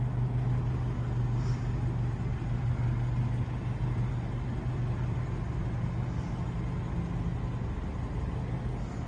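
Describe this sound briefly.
Nissan Atlas 150 truck engine idling with a steady low hum.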